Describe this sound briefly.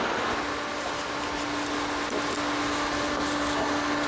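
A seal puller prying at a tight seal in a Borg-Warner 1356 transfer case housing, where the seal mates up against the shaft.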